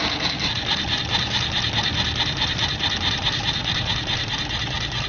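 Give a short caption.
Small homemade Stirling engine running under spirit-lamp heat, its crank, connecting rods and disc flywheel making a steady, rapid, even clatter.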